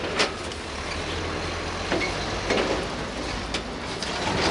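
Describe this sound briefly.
Heavy diesel trucks running as they drive slowly across a railway level crossing close by.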